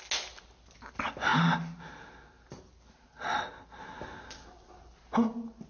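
A person's sharp gasping breaths, about four of them a second or two apart, two with a short voiced catch.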